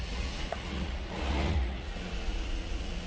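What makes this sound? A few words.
diesel engine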